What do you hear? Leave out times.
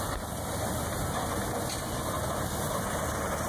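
Big Case steam traction engine running as it drives slowly by.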